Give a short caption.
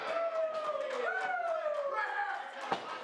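Pro wrestling ring impacts: sharp slams and thuds on the canvas.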